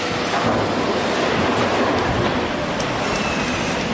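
Steady, loud rushing noise of factory machinery running, with a few faint knocks.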